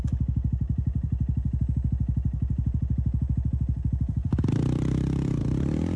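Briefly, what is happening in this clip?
Begode Master electric unicycle ridden hard from a standstill up to high speed.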